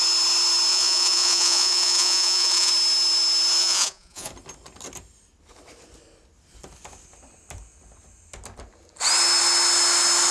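Cordless drill/driver backing out the long screws of an old deadbolt. It runs with a steady whine for about four seconds and stops. A quieter stretch of small clicks and rattles from the lock hardware follows. It starts again near the end.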